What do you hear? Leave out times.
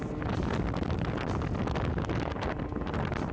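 Loud wind buffeting the microphone on a 1985 Bass Tracker aluminium bass boat under way, with the boat's motor and hull-on-water noise underneath.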